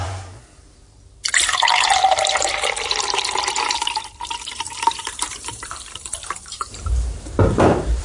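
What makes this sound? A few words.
pouring liquid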